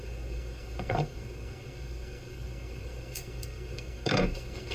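Hands handling a piece of bucktail and small tools at a fly-tying bench over a steady low room hum: a soft click about a second in, a few faint ticks, then one sharp click near the end followed by a few light ticks.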